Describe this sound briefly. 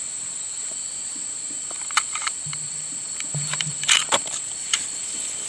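Steady high-pitched insect drone, with scattered clicks and rustles as a jackfruit seedling in a polybag is handled and its shoot cut off.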